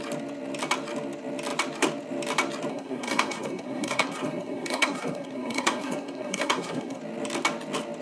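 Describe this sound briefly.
Cobra Class 26 leather sewing machine stitching slowly through stacked 10-oz leather layers.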